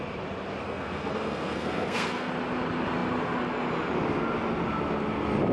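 KLW SE15B diesel locomotive rolling slowly toward the listener, its engine running with a steady low drone. There is a brief sharp click about one and a half seconds in, and the sound swells near the end.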